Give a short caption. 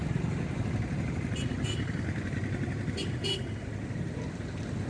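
Street traffic on a flooded road: motorcycle and small vehicle engines running, with horns tooting now and then over a steady noisy hum.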